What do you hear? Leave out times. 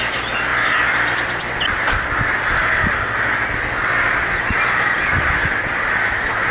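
Crows calling in the background over a steady hiss.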